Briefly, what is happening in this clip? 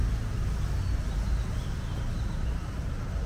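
Steady low rumble of city traffic from the surrounding roads, with a few faint high bird chirps over it.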